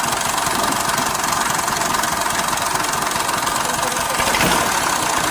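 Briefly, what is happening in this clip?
Massey Ferguson tractor's diesel engine running steadily.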